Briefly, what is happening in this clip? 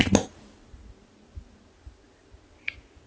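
Plastic cap of a small lip tint bottle being twisted open, giving a quick run of about five sharp clicks. A faint tick follows later.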